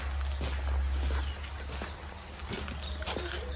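Footsteps on cobblestone paving, irregular short clicks, over a low steady hum.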